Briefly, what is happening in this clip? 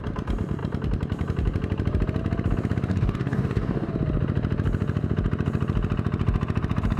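Kubota ZT155 two-wheel tractor's single-cylinder diesel engine running steadily while hauling a trailer loaded with rice sacks, with an even, rapid firing rhythm.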